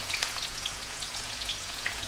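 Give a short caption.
Sliced onions dropped into hot oil in a kadhai.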